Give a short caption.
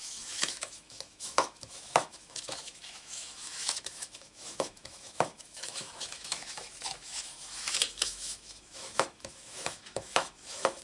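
Cardstock being handled and folded along its score lines while the creases are burnished with a hand tool. It sounds as irregular short scrapes and rubs, with sharp crackles and taps of the stiff card against the mat.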